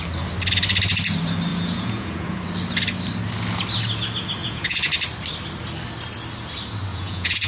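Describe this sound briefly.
Small songbirds chirping.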